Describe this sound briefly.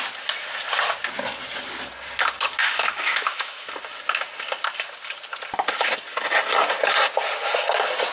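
Irregular light clicks, taps and crinkles of hands working at a Toyota Tundra's front differential, squeezing and handling a flexible plastic gear oil pouch.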